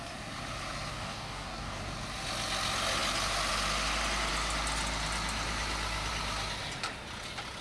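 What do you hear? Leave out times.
Road traffic passing.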